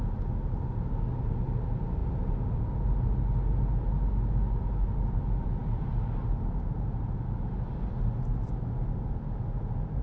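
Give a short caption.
Cabin sound of a Škoda Karoq 2.0 TDI four-cylinder diesel SUV being driven: steady low rumble of engine and road.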